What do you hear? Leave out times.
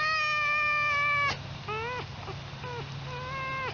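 Red fox whining as its belly is rubbed.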